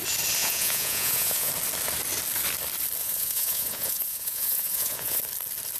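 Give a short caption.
Skewered chicken skin sizzling on a grill grate over charcoal, a steady sizzle sprinkled with small crackles.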